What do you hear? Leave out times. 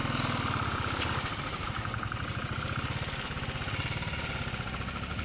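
Motorcycle engine running as the bike is ridden slowly over a rough, rocky dirt track.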